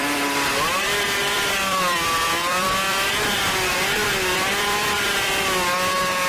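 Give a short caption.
Small racing motorcycle engine heard from a camera on the bike, very loud and close, its pitch climbing under acceleration and dropping back for each corner, again and again through a lap. A steady hiss of wind and road lies under it.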